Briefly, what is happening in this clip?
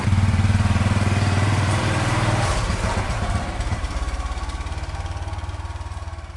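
Motorcycle electric start.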